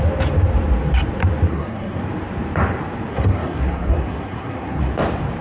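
Several sharp, scattered clicks and knocks, about five over a few seconds, the loudest near the end, over a low uneven rumble.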